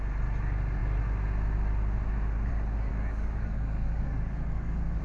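Lorry engine running steadily under way, with road noise, heard from inside the cab.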